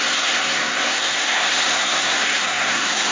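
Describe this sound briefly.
Gleaner S78 combine running under load while harvesting wheat.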